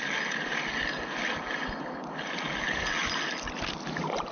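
Spinning reel being cranked against a light water slosh, the whirring easing off about three and a half seconds in as a small rainbow trout is drawn to the surface and splashes beside the boat.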